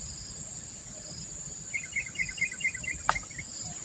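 Steady high-pitched insect drone, typical of crickets, runs throughout. Around two seconds in comes a quick run of about ten chirping notes, and a single sharp click sounds a little after three seconds in.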